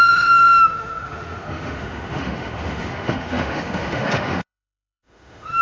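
Toy steam locomotive's built-in whistle sound, one steady high tone that stops about half a second in, followed by the toy train rattling and clicking along its plastic track. After a brief complete dropout near the end, the whistle tone starts again.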